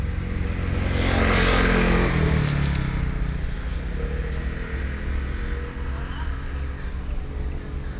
烏石港, Toucheng Township - Marina
In the nearby marina, Traffic Sound, Birdsong, Hot weather